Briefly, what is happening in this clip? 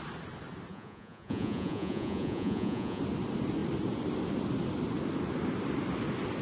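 Storm surf.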